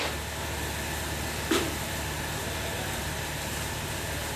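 Two chops of a cleaver through green pepper onto a wooden cutting board, about a second and a half apart, over a steady low mechanical hum.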